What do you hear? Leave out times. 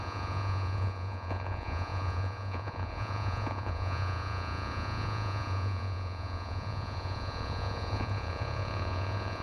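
BMW R1200 GS Adventure's boxer twin engine running while the motorcycle rides along, heard close up from low on the bike; the engine pitch rises and falls with the throttle.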